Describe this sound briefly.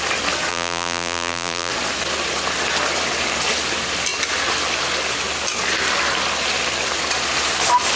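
Hilsa in mustard-paste gravy sizzling steadily in a lidded pan as it cooks down, with scattered sharp pops through it.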